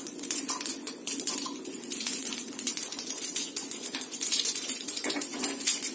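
Mustard and fenugreek seeds spluttering in hot oil in a small iron kadai: a rapid, irregular crackle of pops over a steady low hum.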